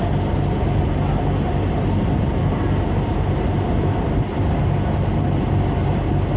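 Railway station platform ambience under a large roof: a steady low hum, with no single sound standing out.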